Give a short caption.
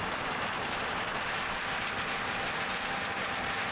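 John Deere S780 combine harvester running through standing corn.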